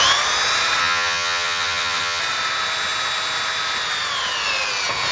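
Power drill with a 2 mm bit boring a pilot hole through a metal motor-mount plate. The motor whine rises as it spins up, holds steady for about four seconds, then falls away as the drill is stopped near the end.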